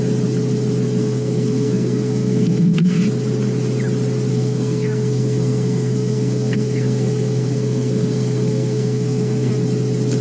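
Idling vehicle engine giving a steady low hum, with a brief louder low rumble about two and a half seconds in.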